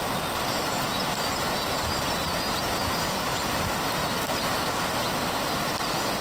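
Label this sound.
outdoor ambience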